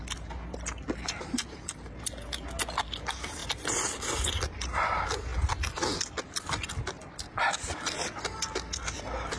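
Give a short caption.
Person slurping rice noodles and broth loudly.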